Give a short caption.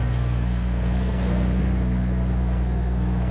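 Semi-truck's diesel engine pulling away and accelerating.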